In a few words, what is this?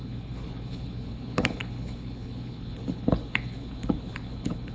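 drill pen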